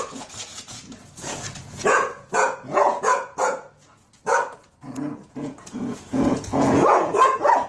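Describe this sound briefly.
Dog barking in rapid volleys of short, sharp barks with brief pauses between them: agitated barking at a skateboard rocking beneath the rider's feet.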